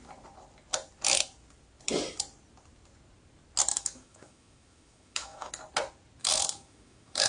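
Ratcheting wrench clicking in short, faint bursts as a nut is turned on a small engine, including one quick run of several clicks about three and a half seconds in.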